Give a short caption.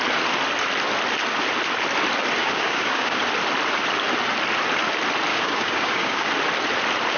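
Small woodland stream swollen with muddy floodwater, running steadily and splashing over a little cascade.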